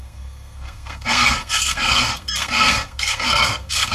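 Chainsaw chain being hand-sharpened with a file in a vise: rasping file strokes, about two a second, getting stronger a little over a second in.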